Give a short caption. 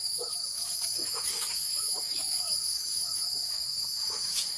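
Steady high-pitched drone of insects.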